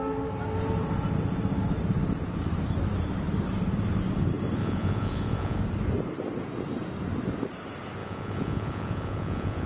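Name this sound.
locomotive horn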